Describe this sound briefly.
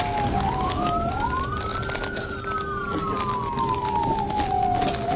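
Police car siren on a slow wail.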